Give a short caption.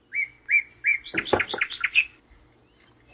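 A bird chirping in three quick runs of short repeated notes, over a faint steady hum, with a few sharp knocks of a wire whisk against the bowl.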